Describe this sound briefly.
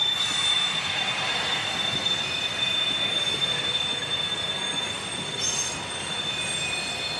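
Freight train of tank cars rolling past on a curve, the wheel flanges squealing in several high, thin, steady tones that come and go over the rolling rumble of the wheels. The sound slowly fades.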